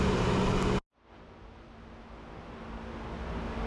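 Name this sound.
room hum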